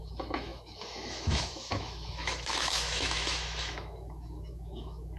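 A plastic food container and its packaging being handled: a few knocks, with a thud about a second in, then crinkling and rustling for a second or so.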